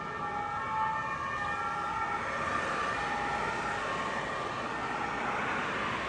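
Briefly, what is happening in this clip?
Two-tone emergency siren of Geneva fire-service ambulances, alternating between a high and a low note over road traffic.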